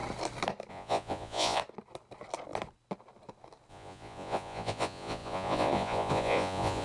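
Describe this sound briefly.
Cardboard box being torn open by hand: a string of sharp rips, crackles and crinkles.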